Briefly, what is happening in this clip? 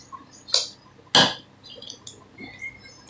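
Eating by hand from a steel plate: faint, scattered clicks and light clinks, about a dozen and unevenly spaced, as fingers pick at fish and bhakri.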